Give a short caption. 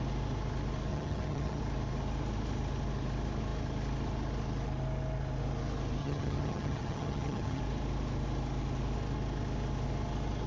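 Tractor engine running steadily.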